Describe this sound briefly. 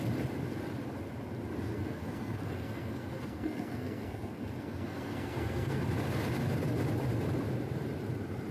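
Sea waves breaking and washing over the rocks of a jetty.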